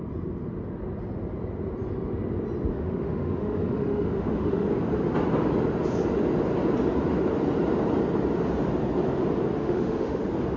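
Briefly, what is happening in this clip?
New York City subway train running past along the station track, with loud steel-wheel rumble and a whine that slowly falls in pitch as it slows. Short wheel squeals come several times.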